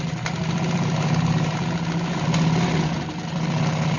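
Consew 226 industrial walking-foot sewing machine, driven by a clutch motor, running steadily as it stitches through layered denim at its longest stitch: a steady motor hum under a fast needle-and-feed rhythm, with a few light clicks.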